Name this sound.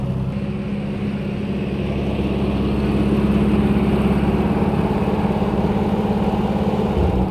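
tractor engine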